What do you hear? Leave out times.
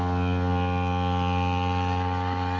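Petrol brush cutter engine running steadily at high speed while cutting wet, tall grass.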